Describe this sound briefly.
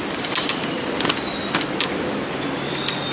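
Steady high-pitched insect chorus, with scattered short bird chirps and a few sharp clicks.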